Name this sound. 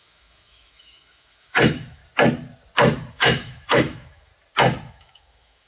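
wood strikes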